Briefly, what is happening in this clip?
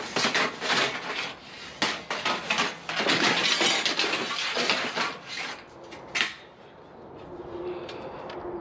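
Lengths of extruded 6063 aluminum scrap clattering and clanking against one another as they are pulled from a pile and handled, in repeated bursts of metallic rattling.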